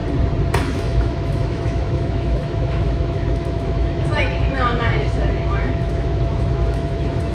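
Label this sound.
human voice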